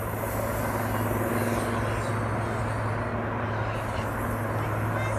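Steady low rumble of an outdoor field recording, with faint voices.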